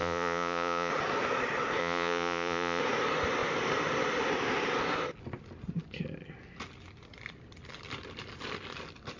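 Handheld hair dryer blowing steadily, aimed at an iPad's screen to soften the glue that holds it, then switched off abruptly about five seconds in. After it, soft crinkling as a small plastic bag of repair tools is handled.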